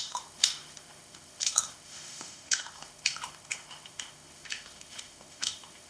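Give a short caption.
Person chewing sushi.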